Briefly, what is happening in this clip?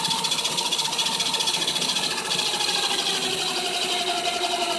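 Electric drill running continuously, boring a pilot hole with a small bit into a stripped carburetor screw head. The motor whine wavers slightly in pitch as the load on the bit changes.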